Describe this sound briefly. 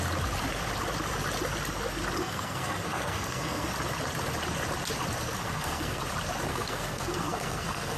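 A stream of water flowing steadily, a continuous rushing, with a few faint clicks.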